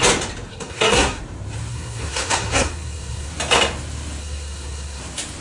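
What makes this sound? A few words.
knocks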